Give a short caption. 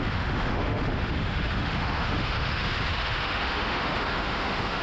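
Heavy rain falling steadily and loudly, with gusts of wind buffeting the microphone in uneven low surges.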